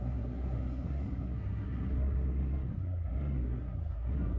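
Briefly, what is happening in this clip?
Bajaj Pulsar NS125's single-cylinder engine running steadily as the motorcycle is ridden.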